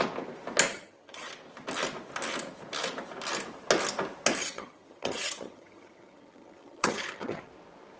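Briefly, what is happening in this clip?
Socket ratchet clicking in short quick runs with pauses between, as the nuts holding the rear hatch's deck lid panel are run down and tightened.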